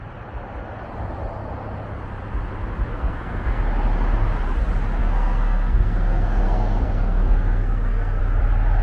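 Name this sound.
passing car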